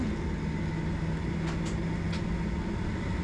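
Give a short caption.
Cabin noise of a Boeing 737-800's CFM56-7B engines running at idle, a steady low rumble with a few light clicks, as the aircraft lines up and holds on the runway.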